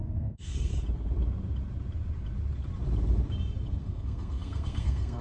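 Car engine and road rumble heard from inside the cabin while driving, steady apart from a brief break about half a second in.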